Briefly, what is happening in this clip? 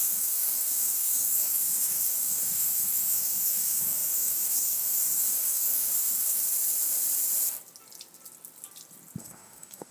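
Steady hiss of a high-pressure water jet from a spray wand hitting a gas grill, with water splashing.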